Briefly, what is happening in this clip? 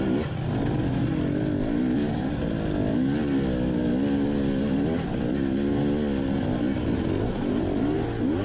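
Husqvarna dirt bike engine heard close up from the bike itself, running steadily at low revs.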